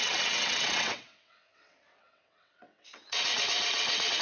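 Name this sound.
cordless drill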